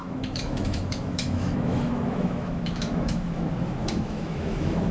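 GM 5.3 V8 being turned over by hand with a long wrench on the crank during pre-oiling: scattered clicks and light knocks from the wrench and valvetrain, over a steady low hum.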